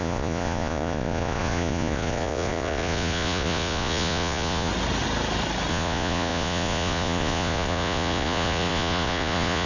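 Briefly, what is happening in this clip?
Air ambulance helicopter landing on a rooftop helipad.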